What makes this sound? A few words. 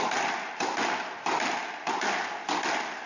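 squash ball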